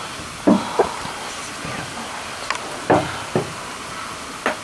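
Dry branches and twigs cracking and snapping as an African elephant browses in the bush: about six sharp cracks spread over a few seconds.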